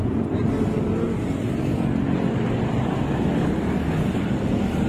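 Street traffic noise: vehicle engines running close by, a steady loud sound that does not let up.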